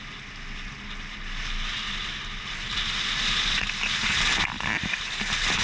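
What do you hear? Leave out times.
Wind buffeting a GoPro mounted outside on a car's hood while the car drives at highway speed, with tyre and road rumble underneath.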